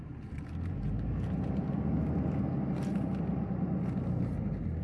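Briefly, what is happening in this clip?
Tow truck engine and road noise heard from inside the cab while driving.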